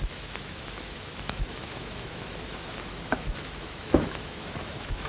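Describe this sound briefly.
Steady hiss of an old film soundtrack, with a few scattered short clicks and soft thumps.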